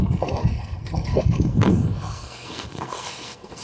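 A hooked fish splashing and churning the water at the surface as it is played on a pole toward the landing net, with a few sharp splashes about one to one and a half seconds in, then quieter sloshing.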